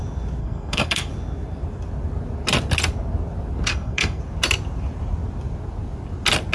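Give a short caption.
Merritt index typewriter printing letter by letter.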